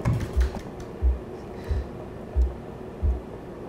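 A round magnet being handled and settled over a powered magnetic-levitation base: a few light clicks in the first half second, then a faint steady hum. Soft low thumps repeat evenly, about one and a half times a second.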